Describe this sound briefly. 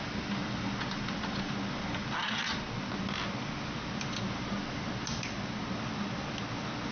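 Small screws and a screwdriver being handled while screws are taken out of the back panel of a laser engraver.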